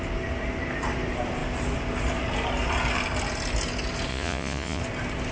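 Steady low mechanical rumble and constant hum of a running baggage carousel in an airport baggage hall, with some light clatter between about one and a half and three and a half seconds in.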